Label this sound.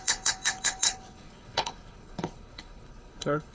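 hammer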